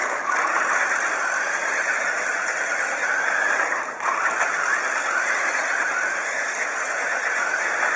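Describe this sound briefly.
Electric motor and gears of a radio-controlled MAN TGA truck on a Tamiya chassis whining up and down with the throttle, as the wheels rattle over wooden deck tiles.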